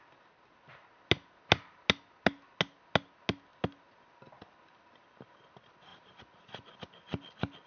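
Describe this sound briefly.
Hatchet blade chopping and shaving a wooden stick.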